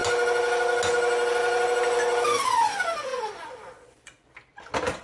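KitchenAid Professional 600 stand mixer running steadily with a high motor whine while its wire whisk whips egg-white batter, with a few sharp taps near the start. About two and a half seconds in it is switched off and the whine falls in pitch as the motor winds down, followed by a few faint knocks as the whisk is handled.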